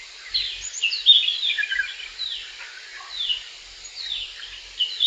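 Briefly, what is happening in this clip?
Many songbirds calling over one another with short chirps and whistles.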